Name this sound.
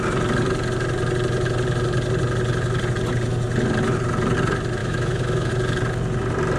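drill press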